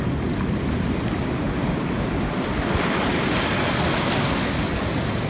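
Ocean swells washing and foaming around wooden pier pilings, with wind rumbling on the microphone. A louder surge of hissing wash swells up about halfway through and dies down again.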